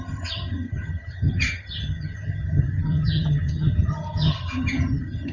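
Small birds chirping repeatedly in short notes that fall in pitch, over the soft crinkle and rustle of a wet banana leaf being folded by hand.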